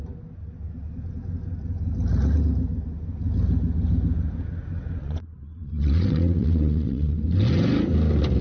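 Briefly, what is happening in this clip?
1999 Chevrolet 1500's 5.7-litre V8 running through open true-dual exhaust with the mufflers cut off. It first pulls away hard.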